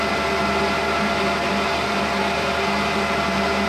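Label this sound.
inducer motor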